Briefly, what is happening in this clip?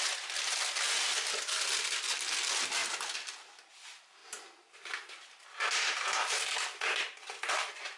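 Plastic bag crinkling and rustling in irregular bursts as a pork liver in a foam tray is handled and unwrapped.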